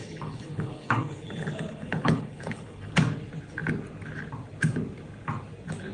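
Allen key turning a screw into a crossbow's magazine mount: about ten small, irregular clicks and taps as the key is set and turned.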